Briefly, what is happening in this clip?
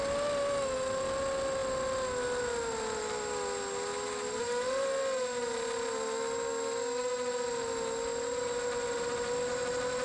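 Brushless motors and propellers of a 250-size racing quadcopter whining, the pitch rising and falling with the throttle, as picked up by the camera on board.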